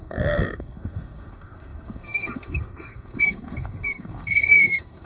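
African wild dogs twittering: a run of short, high, bird-like chirps from about two seconds in, the last one held longer, over the low scuffling of the pack tearing at a downed oryx. A short, loud pitched cry about half a second in.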